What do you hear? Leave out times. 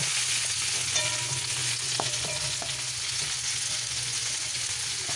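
Sliced onions frying in hot oil with whole spices in a metal wok: a steady sizzle, with a wooden spatula stirring and scraping against the pan. The onions are being fried until reddish-brown.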